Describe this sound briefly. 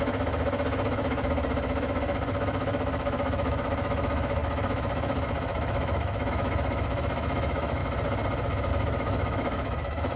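Centec 2B horizontal milling machine starting up.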